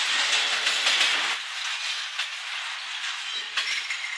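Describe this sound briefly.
Intermodal freight train of truck trailers on flatcars rolling past.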